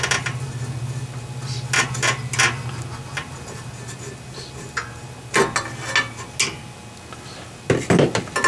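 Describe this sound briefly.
Scattered metallic clicks and clinks of needle-nose pliers on a small-engine carburetor's linkage and fittings as the carburetor is worked loose, single and in small clusters.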